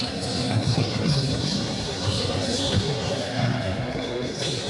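Live basketball play on a hardwood gym court: the ball bouncing as it is dribbled, sneakers squeaking, and players' voices.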